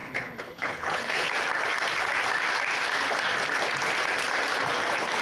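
Audience applauding: a few scattered claps at first, filling out within about a second into steady applause.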